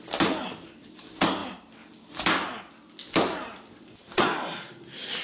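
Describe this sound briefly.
Heavy banging.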